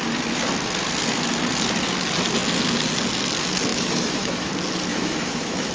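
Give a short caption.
A horizontal flow-wrapping machine running with a loud, steady mechanical noise.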